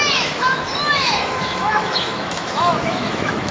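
Children's voices calling out in the background, a scatter of short high-pitched calls over a steady outdoor hum.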